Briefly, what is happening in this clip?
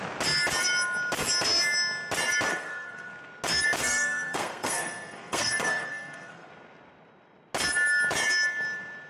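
Glock 20 10mm pistol firing a rapid string of about a dozen shots, many as quick follow-up pairs, at steel hard targets.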